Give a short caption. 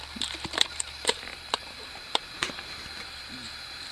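A BB gun fired over and over.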